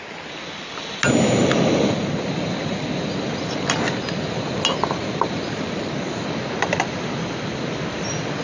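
Campingaz gas stove lit with a sharp click, its burner then hissing steadily. A few light metallic clinks of cookware follow.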